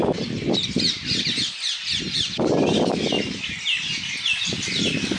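Birds calling outdoors: quick, repeated high chirping calls. Two louder spells of low rustling noise come near the start and about three seconds in.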